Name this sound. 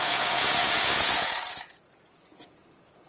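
power ratchet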